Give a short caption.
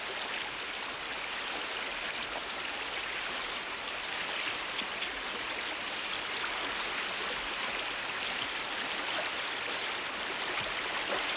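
Water pouring over a beaver dam, a steady rushing and splashing noise.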